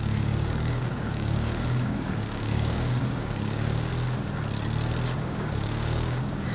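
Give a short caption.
Steady low drone of a running engine, even in level.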